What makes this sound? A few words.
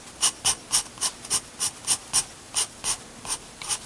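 pencil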